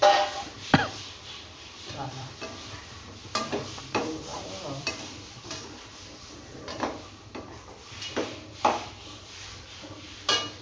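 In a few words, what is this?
ladle and pan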